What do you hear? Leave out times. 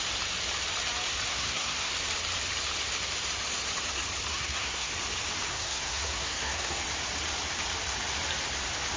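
Water-wall fountain: sheets of water running down tall panels and splashing into a basin, a steady rushing hiss.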